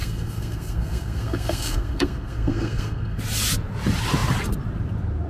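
Rustling and handling noises with one sharp click about one and a half seconds in, over a steady low hum.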